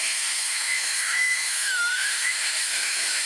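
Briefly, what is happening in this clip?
Wood being sawn: a steady, loud rasping.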